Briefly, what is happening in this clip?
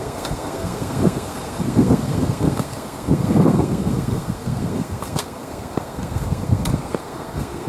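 Wind buffeting the microphone in uneven gusts, with a few faint sharp ticks.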